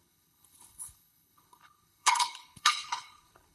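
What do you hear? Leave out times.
Hands squeezing and kneading soft clay, giving many small clicks and crackles.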